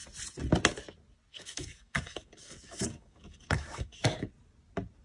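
Stiff cardboard flashcards being handled: a run of short, irregular rustles and light clacks as one fold-out card set is put down on the table and another is picked up.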